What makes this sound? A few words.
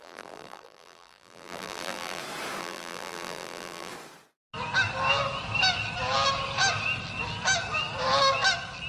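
geese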